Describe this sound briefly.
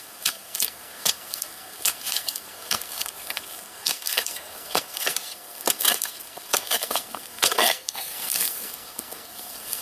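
Short-handled spade chopping repeatedly into rock-hard, dry soil.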